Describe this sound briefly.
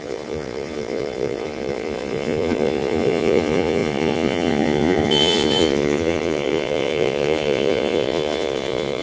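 Motorised rail inspection trolley running past on the track.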